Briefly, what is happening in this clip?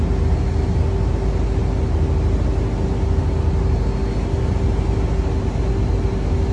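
A ferry's engine drone with a steady hum over the churning of its wake.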